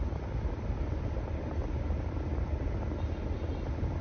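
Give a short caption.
Mitsubishi Pajero idling with its air-conditioning running: a steady low engine hum under the even noise of the AC system. The AC is being tested for cold after a refrigerant recharge.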